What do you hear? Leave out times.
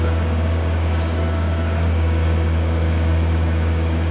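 Skid steer engine running steadily, working an inverted hydraulic wood splitter.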